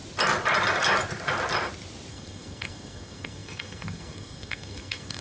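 Hard plastic parts of a Seacon Transformers toy being handled as small guns are pushed into the figure's hands. A short plastic clatter lasts about a second and a half, then come scattered small clicks, the sharpest near the end.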